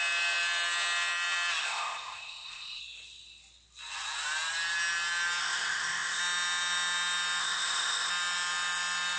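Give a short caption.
Westminster World's Smallest Blower, a miniature USB-powered blower, whining steadily as its little fan motor runs.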